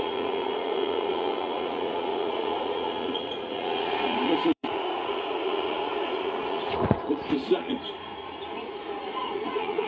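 Basketball arena crowd noise, a steady mass of crowd voices during free throws, heard through a TV speaker. The sound cuts out for an instant about halfway through.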